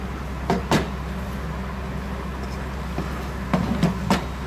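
Wooden spatula knocking and scraping against a metal cooking pot while sliced onions are stirred into minced meat: two sharp knocks just under a second in, then four more in quick succession near the end, over a steady low hum.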